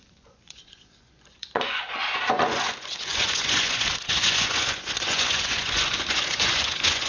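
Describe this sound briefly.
Scattered light clicks and taps of a plastic power adapter and its cord being handled.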